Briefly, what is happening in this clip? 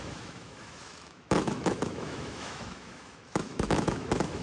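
Aerial fireworks display (a Valencian castillo by Pirotecnia Tomás).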